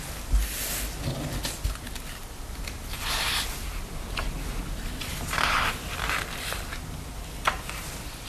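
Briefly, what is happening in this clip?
Sheets of paper handled by cotton-gloved hands: short rustles and scrapes as pages are slid, turned over and laid down, with a few soft low thumps.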